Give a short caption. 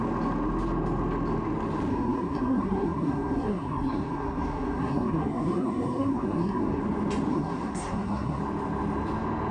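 Inside a city transit bus on the move: the engine and drivetrain run steadily with a constant whine, and a few sharp rattles or knocks come from the body.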